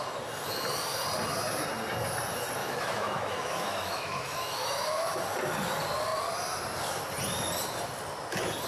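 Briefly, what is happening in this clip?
Several 2WD RC cars racing, their electric motors whining, with the pitch rising and falling as the cars speed up and slow down through the corners. A few low thumps come in between.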